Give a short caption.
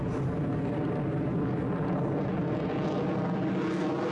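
Fighter jet flying overhead, its engines a loud, steady roar.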